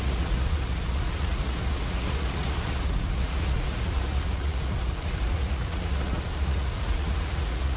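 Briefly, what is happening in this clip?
Heavy rain beating on a car's roof and windscreen, heard from inside the cabin as a steady dense hiss over a deep rumble from the car driving through the downpour.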